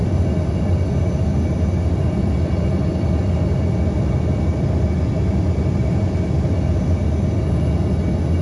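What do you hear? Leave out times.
Steady roar of engines and rushing air heard inside a passenger aircraft's cabin as it comes in to land, with faint steady whines above the rumble.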